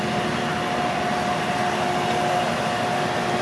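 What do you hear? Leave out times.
Steady machine drone with a constant hum running through it, unchanging in level.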